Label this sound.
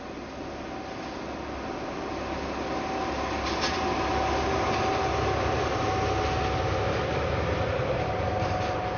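freight train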